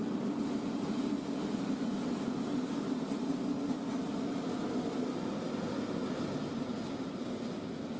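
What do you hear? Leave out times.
Freight train of hopper wagons hauled by diesel locomotives rolling past, with a loud, steady rumble and clatter of wheels and wagons.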